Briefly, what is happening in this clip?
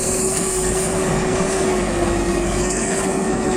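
Backhoe loader's diesel engine running steadily, a constant hum that sags slightly in pitch a couple of times.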